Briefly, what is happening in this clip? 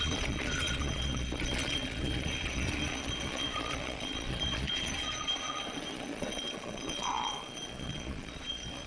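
Mountain bike riding down a rocky dirt trail: tyres crunching over dirt and stones and the bike rattling with frequent clattering knocks over bumps, under a heavy rumble of wind on the microphone.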